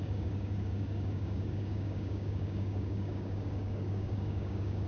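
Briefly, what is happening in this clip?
Steady cabin drone of a light high-wing airplane's piston engine and propeller in cruise flight: a loud, constant low hum that holds the same pitch throughout.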